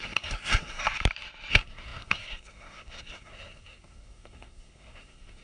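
Slush and snow crunching and scraping at an ice-fishing hole as a trout is released into it by hand: a quick run of sharp crackles and clicks over the first two seconds or so, then it settles to faint rustling.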